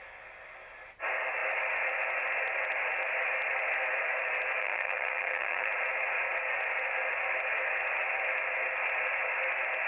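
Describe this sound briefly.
Yaesu FT-857D receiver's speaker hissing with 80 m band noise on 3.605 MHz LSB.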